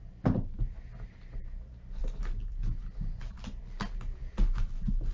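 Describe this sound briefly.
Plastic shrink wrap being slit and peeled off a cardboard trading-card box, crackling in many short bursts.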